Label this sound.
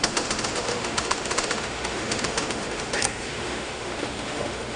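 chalkboard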